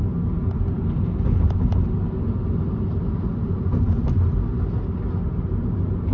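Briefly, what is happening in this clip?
Car interior road noise while driving: a steady low rumble of tyres and engine, with scattered faint ticks.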